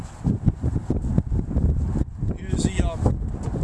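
Wind buffeting the camera microphone in an uneven low rumble, with a few words of speech about three seconds in.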